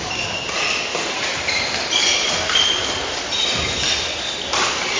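Badminton shoes squeaking on the court floor and rackets striking shuttlecocks, echoing in a large sports hall, with a sharp smack just before five seconds in.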